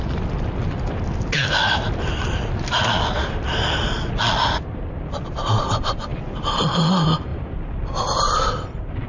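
A voice actor's heavy gasping for breath as an exhausted, injured anime character: a string of short, ragged gasps, irregularly spaced less than a second apart.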